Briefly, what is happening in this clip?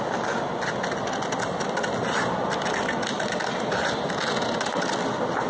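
Scissors cutting a circle out of coloured paper: a long run of short snips with the paper rustling as the sheet is turned.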